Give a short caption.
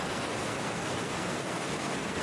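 Steady rushing of a river in flood, its muddy water surging high.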